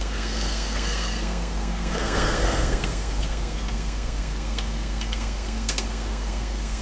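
Computer keyboard typing: scattered, faint keystrokes over a steady low electrical hum, with a soft breath-like rush about two and a half seconds in.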